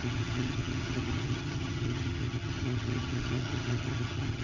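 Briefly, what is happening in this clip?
Van's RV-4 light aircraft's piston engine and propeller running steadily in flight, a loud, unchanging drone as heard inside the cockpit.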